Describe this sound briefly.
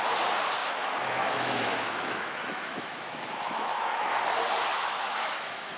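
Two road vehicles passing by at speed, one after the other, each a swelling and fading rush of tyre and engine noise.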